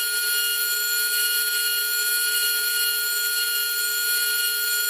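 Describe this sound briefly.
Small high-speed power drill running steadily with a constant whine, drilling out small window openings in a scale model.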